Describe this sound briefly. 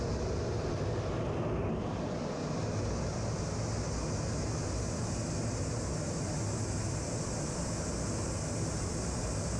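Steady engine and airflow noise inside an A-10 Thunderbolt II cockpit in flight: its two General Electric TF34 turbofans give a low rumble under a strong high hiss.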